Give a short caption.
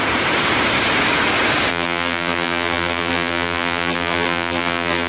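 Hailstorm: hailstones and rain pelting down onto the ground and metal surfaces, a loud, steady, dense rush of noise that does not let up.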